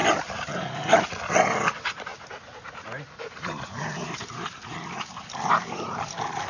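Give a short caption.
Two dogs, an American pit bull terrier and a Belgian Malinois mix, panting hard as they play-wrestle and tug on a rope toy.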